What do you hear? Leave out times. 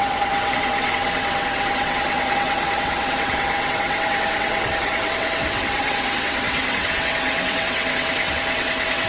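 Homemade band sawmill running steadily with a constant mechanical drone while sawing an acacia log.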